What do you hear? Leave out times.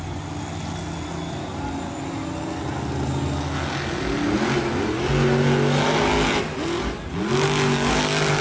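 Monster truck's supercharged V8 engine revving hard over and over.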